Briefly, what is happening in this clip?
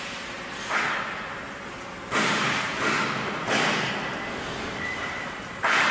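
Two-head CNC plate drilling machine drilling holes in a metal plate: irregular bursts of cutting noise, about six of them, each starting suddenly and fading, over a steady machine noise, with one sharp tick early on.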